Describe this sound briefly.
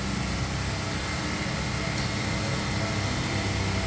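Side-by-side UTV engine running steadily at an unchanging pitch.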